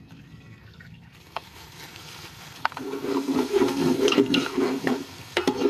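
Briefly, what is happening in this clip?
Sliced onions sizzling and crackling in hot oil in an aluminium cooking pot.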